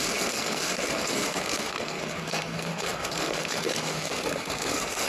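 Leaf litter rustling and crackling, with irregular small crackles and snaps.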